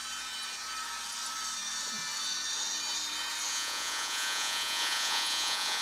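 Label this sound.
toy train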